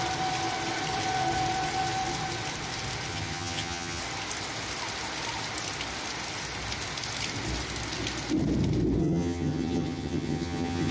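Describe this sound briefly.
Heavy rain falling steadily.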